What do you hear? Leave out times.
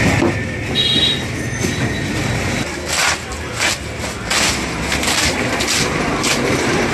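Woven plastic sacks and cardboard parcels being handled and pulled open.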